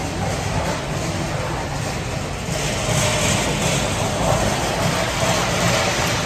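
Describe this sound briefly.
Large-store background noise.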